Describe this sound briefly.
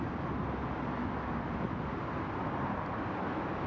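Steady road traffic noise from cars passing on a busy road.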